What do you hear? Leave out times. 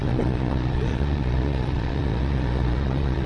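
Motorcycle riding at a steady speed: a steady low engine drone mixed with road and wind noise.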